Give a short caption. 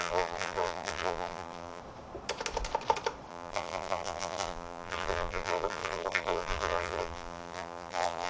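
Steady typing on two stock, unlubricated electrostatic-capacitive keyboards: a Leopold FC660C Low Noise with silenced Topre switches and a Niz Atom 68, the typist moving from one board to the other. Rapid runs of soft key clicks, broken by a few short pauses.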